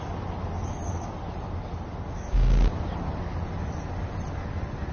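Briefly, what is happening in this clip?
Steady low background hiss with a few faint high chirps, broken by two short, loud, low thumps.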